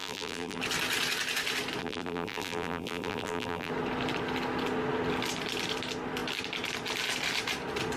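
Dense, rapid crackling and ticking from a pan of instant ramen noodles cooking in a little water, as seasoning powder is shaken from a paper sachet onto them, over a steady low hum.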